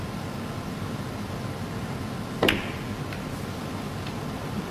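One sharp click of a snooker shot, cue and balls striking, about two and a half seconds in, followed by a couple of faint ticks, over a steady hiss of arena and broadcast noise.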